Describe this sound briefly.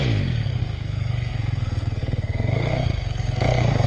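Dirt bike engine running with several short throttle revs as the bike rides in toward a log hop, getting a little louder as it comes closer.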